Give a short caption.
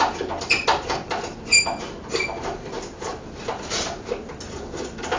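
A screwdriver loosening the screw that holds a bench band saw's lower cover door, squeaking with each turn.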